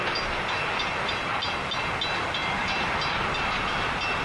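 Freight train of covered hopper cars rolling away along the track: a steady rumbling noise with short high-pitched squeaks repeating a few times a second.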